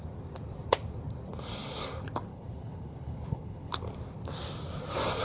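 Low steady room hum, with a few sharp clicks, the loudest about half a second in, and two short hissing noises, one about one and a half seconds in and one near the end.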